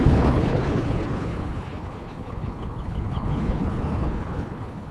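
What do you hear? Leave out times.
Ocean waves breaking and washing on a shore as a steady hiss.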